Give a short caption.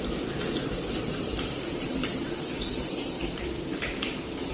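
Small dried fish boiling in an aluminium pot over a gas cylinder burner: a steady bubbling hiss.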